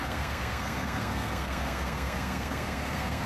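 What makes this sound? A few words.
tractor engine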